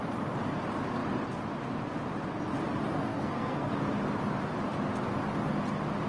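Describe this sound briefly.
Steady urban road-traffic noise.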